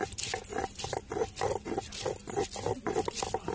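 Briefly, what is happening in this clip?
Ginger being ground into paste with a stone roller on a flat stone slab (shil-nora): a fast, uneven run of gritty scraping and knocking strokes as the stone rocks back and forth.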